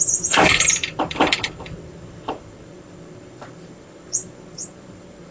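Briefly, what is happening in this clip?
Kittens pouncing and scrambling on cardboard scratcher and cat-cave toys.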